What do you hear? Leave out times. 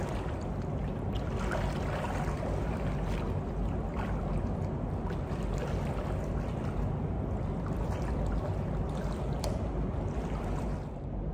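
Pool water sloshing and splashing around a person wading sideways through chest-deep water, over a steady low rumble.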